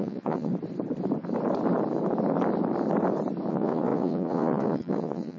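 Wind buffeting the microphone in a loud, dense rush that holds through most of the stretch and eases near the end.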